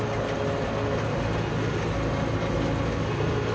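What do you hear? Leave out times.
Tractor diesel engine running steadily, heard from inside the cab.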